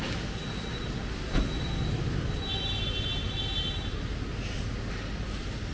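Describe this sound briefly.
City street traffic: a steady low rumble of passing cars.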